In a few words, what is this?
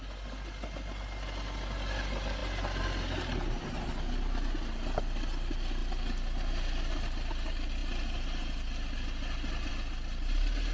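vehicle engine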